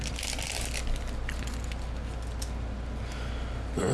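Clear plastic wrapper of a hockey card pack crinkling as it is peeled off the cards, loudest in the first second, then quieter handling of the cards. A short, louder burst comes just before the end.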